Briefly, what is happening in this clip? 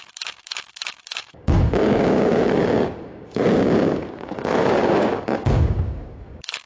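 Last fireworks crackling and popping over a crowd clapping and cheering.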